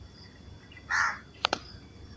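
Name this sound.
crow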